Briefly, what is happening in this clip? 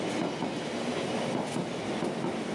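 London Underground 1972 Stock Bakerloo line train approaching and running past over pointwork: wheels knocking sharply and repeatedly over the rail joints and crossings, over a low drone that slowly falls in pitch as the train slows.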